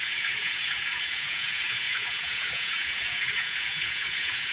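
Flour-dredged cube steaks frying in hot oil in a skillet, with a steady sizzle as they sear.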